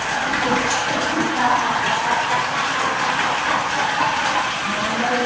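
Hot spring water pouring steadily into a bath, a constant rushing hiss.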